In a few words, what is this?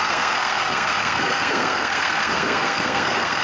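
diesel engine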